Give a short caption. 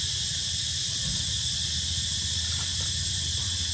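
Steady, high-pitched insect chorus droning without a break over a low rumble, with a few short clicks.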